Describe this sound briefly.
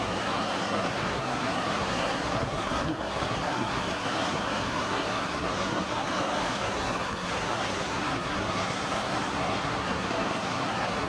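Atlantic surf breaking and foaming over rocks: a steady rush of white water from small waves.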